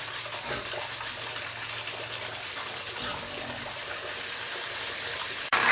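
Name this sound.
poultry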